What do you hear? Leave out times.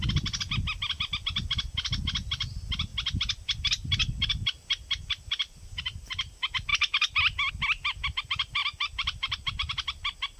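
Bulbul calls used as a decoy.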